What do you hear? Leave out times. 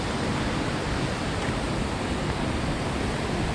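Deep, steady rushing roar of a waterfall.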